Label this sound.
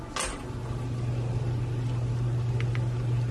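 stand mixer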